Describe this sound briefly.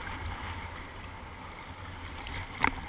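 Sea kayak being paddled through choppy water: paddle strokes and water splashing and sloshing against the hull, over a low rumble.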